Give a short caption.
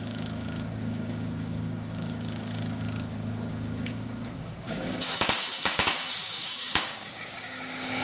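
CNC plasma torch cutting a steel flat bar.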